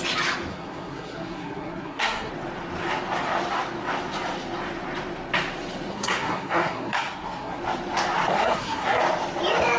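Kitchen utensils and cookware knocking and clinking at a stovetop pot while cooking: a string of sharp, separate taps and clinks, over a steady low hum.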